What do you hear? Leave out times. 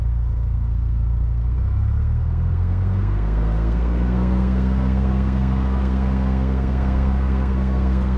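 A single-engine light plane's piston engine and propeller, heard from inside the cockpit: it runs steadily at low power.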